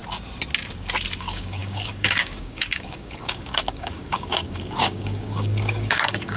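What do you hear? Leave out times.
Close-up chewing of breaded fried vegan chicken, with irregular sharp crunches as the crispy coating is bitten and chewed.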